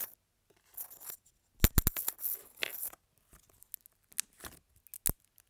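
Old, stiff slime being kneaded and pressed by hand, giving short squishy tearing sounds with a quick run of sharp pops about one and a half seconds in and scattered clicks after. The tearing is typical of slime gone rippy from sitting in its container a long time.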